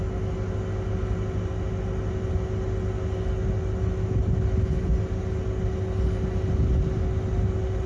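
A ScotRail Class 156 diesel multiple unit approaching and drawing into the station, its underfloor diesel engines rumbling louder from about three and a half seconds in, over a steady hum. A brief high click sounds near the end.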